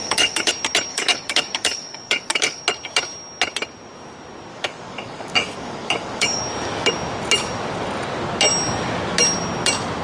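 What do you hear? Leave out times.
Hand hammer striking a hot steel rod over the horn of an anvil, shaping a hook, in quick runs of blows with short pauses between. Each blow leaves the anvil with a high, clear ring.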